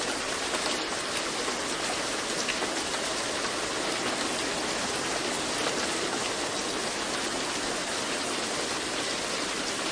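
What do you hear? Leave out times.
Steady heavy rain, a dense even hiss that does not let up.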